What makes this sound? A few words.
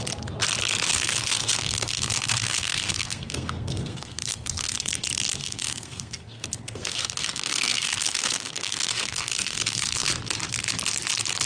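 candy wrapper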